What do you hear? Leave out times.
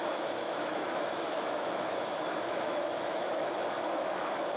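Shenzhen Metro Line 11 train running at speed, heard from inside the coach: a steady rushing rumble that eases slightly in level.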